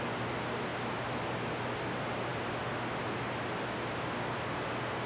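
Steady hiss of open-squelch static from a CB radio's speaker on an empty channel, with a faint low hum under it: band noise with no station coming through.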